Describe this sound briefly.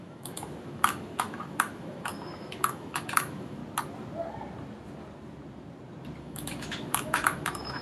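Computer mouse and keyboard clicking.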